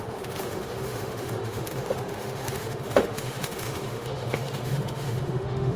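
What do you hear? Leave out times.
Coker Monster Cruiser bicycle with 36-inch tyres in motion, heard through its bike-mounted camera: a steady mechanical hum, with a few sharp knocks.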